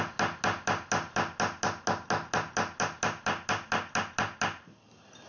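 A hammer tapping down a freshly sewn line of saddle stitches in leather to flatten and set the thread. It gives about twenty quick, even taps, roughly four a second, which stop just before four and a half seconds in; a single duller thump follows about a second later.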